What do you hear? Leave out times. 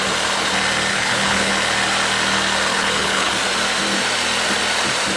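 Reciprocating saw running steadily as its blade cuts through the aluminium core of an old air-to-air intercooler, metal sawing over the motor's hum.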